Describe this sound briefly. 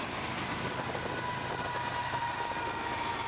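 Freight train of enclosed autorack cars rolling past steadily, steel wheels running on the rails.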